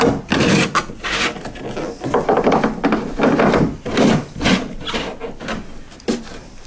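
Hollow plastic parts of a children's slide being handled and pressed together: a run of irregular knocks, clicks and rubbing as the pieces are fitted.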